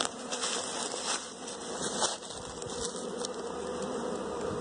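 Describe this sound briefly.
Honey bees buzzing in a steady drone.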